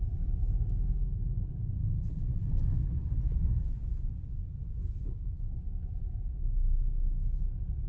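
Low, steady rumble of a car heard from inside its cabin: engine and road noise as it drives.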